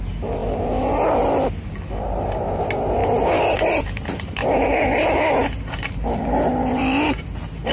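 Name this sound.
ferret-badger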